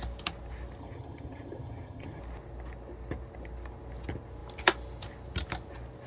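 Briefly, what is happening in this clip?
Irregular clicks of a computer keyboard and mouse at a desk, a few at a time with pauses between, over a low steady hum.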